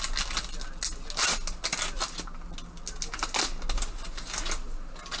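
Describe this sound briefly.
Trading cards and plastic card sleeves and holders handled with gloved hands.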